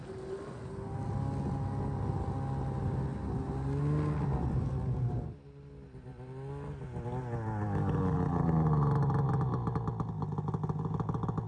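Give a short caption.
Two-stroke snowmobile engine revving and pulling away, its pitch climbing and falling several times.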